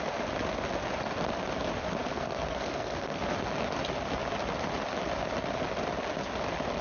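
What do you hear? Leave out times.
Steady heavy rain falling on tarps and forest foliage.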